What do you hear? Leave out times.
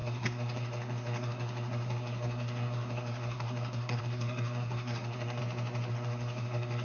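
A steady low electric motor hum, with a few faint clicks as small phone parts are handled.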